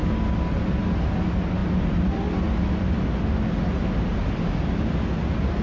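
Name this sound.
rumble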